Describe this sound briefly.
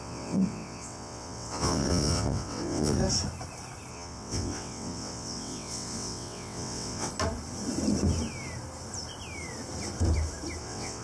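Jackson kayak knocking and clattering against the truck's roof rack and the Rhino Rack T-Load arm as it is pulled down off the roof by a strap.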